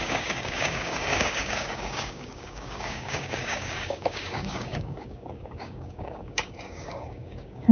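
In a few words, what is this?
chewing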